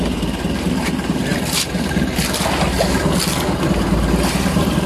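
Outrigger fishing boat's engine running steadily, with wind blowing on the microphone.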